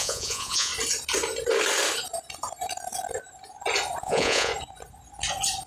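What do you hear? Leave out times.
Eating noises close to the microphone: irregular short crunches and clicks of chewing fried food, with light clinks of utensils against the takeout containers.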